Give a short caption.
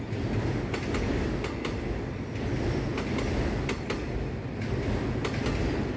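SRT CRRC Qishuyan 'Ultraman' diesel-electric locomotive and its passenger coaches passing over a road level crossing. A loud, steady rumble carries rapid, regular wheel clacks over the crossing rails.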